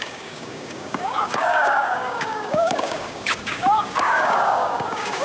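Tennis rally on a clay court: the ball is struck back and forth, with sharp racket hits about every second and a half and short vocal grunts from the players on some of the shots.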